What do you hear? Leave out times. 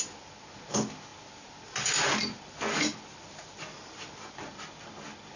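Grooming scissors snipping a poodle's coat: a run of short, sharp, quick snips, with a few louder rustles of handling between them.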